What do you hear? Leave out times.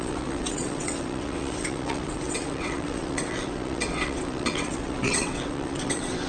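Cutlery clinking against plates and dishes at a meal: scattered light clicks.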